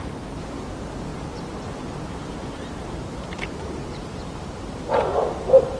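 Siberian husky puppy giving two short, high-pitched yips about five seconds in, the second the louder, after several seconds of quiet background.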